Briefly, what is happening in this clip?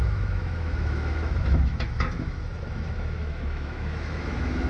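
Jeep Wrangler engine running at a slow crawl over rock, a steady low rumble.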